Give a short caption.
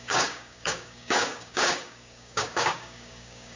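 Hammer striking a bent engine push rod laid on a wooden block to straighten it: about fifteen sharp blows in uneven runs.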